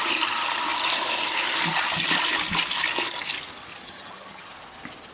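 Vinegar poured from a plastic jug into a plastic bucket of steel sockets: a steady splashing pour that thins out and fades about three and a half seconds in.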